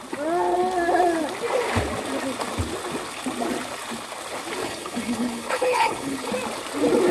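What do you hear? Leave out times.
Water from pool fountains splashing steadily into a swimming pool, under voices of people calling and talking.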